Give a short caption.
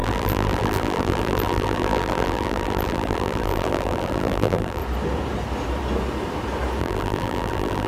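Osaka Metro 24 series train running, heard from inside the car, with the whine of its Hitachi IGBT VVVF inverter and traction motors.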